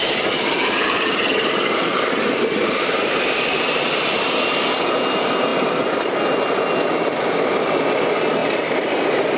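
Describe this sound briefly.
Homebuilt backyard jet engine, a small turbocharger-style gas turbine, running loudly on pressurised kerosene with no throttle valve, so it is either full throttle or off.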